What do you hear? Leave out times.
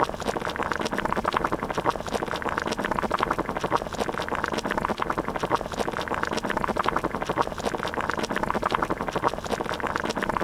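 Water bubbling at a steady boil, an even, unbroken bubbling.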